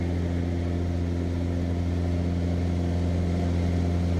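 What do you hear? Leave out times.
Cessna 150L's four-cylinder Continental O-200 engine and propeller running steadily at climb power, heard from inside the cockpit.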